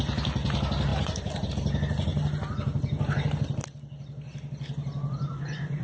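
An engine running steadily at idle, a low even throb. It drops quieter after a sharp click about three and a half seconds in.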